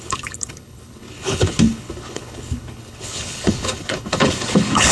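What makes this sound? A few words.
toilet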